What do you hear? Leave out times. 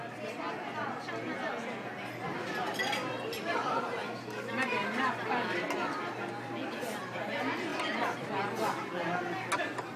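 Murmur of many diners' voices in a restaurant.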